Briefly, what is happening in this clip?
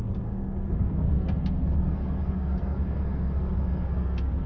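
In-cab running noise of a Volvo FH460 LNG semi-truck under way: the six-cylinder gas engine and road noise as a steady low hum, very quiet. A few faint ticks sound here and there.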